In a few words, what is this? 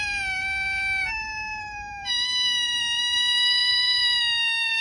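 kitten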